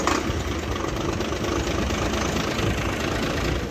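Nissan FE6 six-cylinder truck diesel engine running at idle just after being started. The engine has heavy crankcase blow-by ("back compression"), which the mechanic traces to a faulty number-one piston.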